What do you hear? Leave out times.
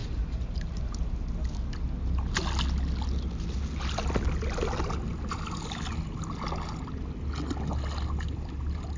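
Water splashing and sloshing as a person wades through chest-deep muddy pond water, with a steady low rumble underneath.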